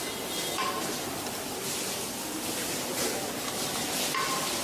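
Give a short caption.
Beef stew being stirred in a cooking pot over a steady hiss.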